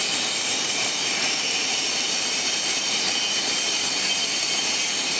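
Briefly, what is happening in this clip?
Welding column-and-boom manipulator's drive motors and gearing running, a steady mechanical noise with a high-pitched whine and squeal that shifts in level a few times.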